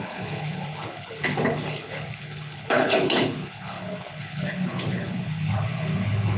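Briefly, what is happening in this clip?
Coconut fritters sizzling in shallow oil in a steel wok, with a metal spatula scraping and clinking against the pan as they are turned and pressed.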